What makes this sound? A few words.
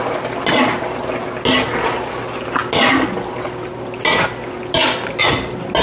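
stirring pot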